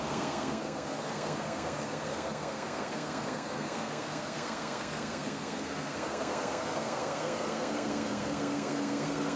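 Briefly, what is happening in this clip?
Landing Craft Air Cushion (LCAC) hovercraft running at speed over the sea: its gas turbines, lift fans and ducted propellers make a steady drone with several low hums, over a hiss of rushing air and spray.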